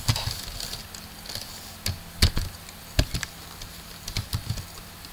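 Typing on a computer keyboard: irregular key clicks, a few of them struck harder near the middle.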